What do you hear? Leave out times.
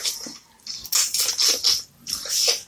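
Close, wet chewing and lip-smacking in quick irregular clicks as a person eats rice and curry by hand, with fingers mixing rice on a metal plate.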